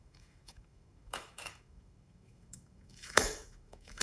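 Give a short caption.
Glossy slime being squished and stretched by hand, giving irregular sticky clicks and crackles in clusters, with a few short pauses.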